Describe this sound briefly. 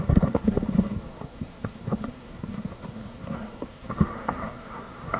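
Komodo dragon walking close by over dry leaves and dirt.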